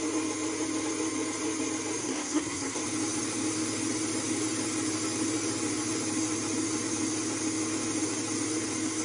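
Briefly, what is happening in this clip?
Electric stand mixer with a wire whisk attachment running fast, beating the liquid ingredients for a carrot cake in a stainless steel bowl.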